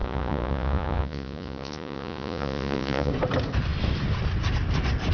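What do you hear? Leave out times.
Strong wind buffeting the microphone.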